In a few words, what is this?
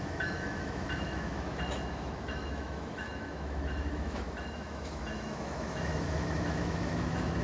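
diesel locomotive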